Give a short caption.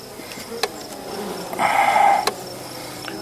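Honeybees buzzing over an open hive, a faint steady hum.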